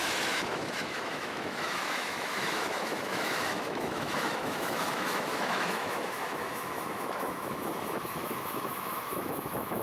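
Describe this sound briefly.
Amtrak passenger train passing at high speed.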